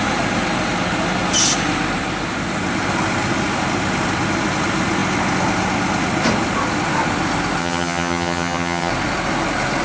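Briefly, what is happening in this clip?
Lorry diesel engine running steadily while its truck-mounted crane lifts a fibreglass pool shell.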